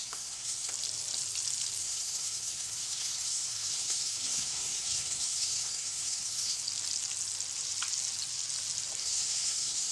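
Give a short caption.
Coated chicken pieces deep-frying in hot oil: a steady, loud sizzle with a couple of light clicks.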